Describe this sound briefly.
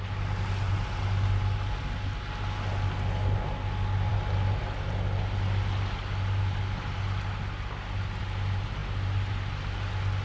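Sailing yacht under engine on calm water: the inboard diesel drones steadily and low.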